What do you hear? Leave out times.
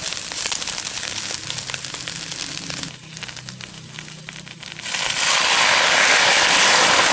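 Chinese cabbage stir-frying in a hot nonstick wok, sizzling, with clicks of a spatula stirring against the pan.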